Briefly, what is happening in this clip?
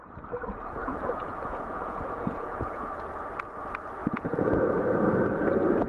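Muffled underwater water noise.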